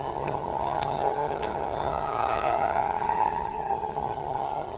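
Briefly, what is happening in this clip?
Dashcam recording of a car driving at speed on an expressway, with steady road and engine noise.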